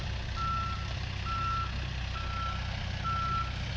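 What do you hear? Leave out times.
2010 Case 580 Super M backhoe loader's diesel engine running under work, its revs rising and falling several times as the machine maneuvers.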